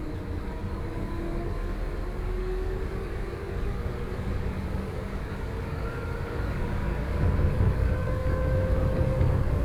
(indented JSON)
{
  "title": "Taipei, Taiwan - On the train",
  "date": "2012-10-25 15:03:00",
  "latitude": "25.07",
  "longitude": "121.55",
  "altitude": "10",
  "timezone": "Asia/Taipei"
}